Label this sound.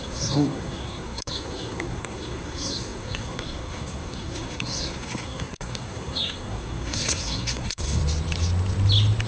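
bird and bumblebee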